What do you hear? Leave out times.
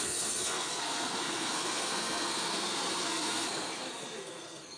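Shark upright vacuum running on a hard floor, picking up spilled dirt.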